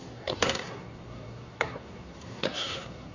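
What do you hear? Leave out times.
Kitchen knife knocking and scraping on a wooden cutting board as sliced green onion is gathered up, about seven irregular knocks over a steady low hum.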